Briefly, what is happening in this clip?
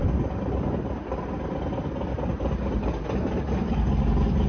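Harley-Davidson Road Glide's big-bore 131-cubic-inch V-twin running through a big aftermarket exhaust, rumbling at low speed and growing louder as it comes closer.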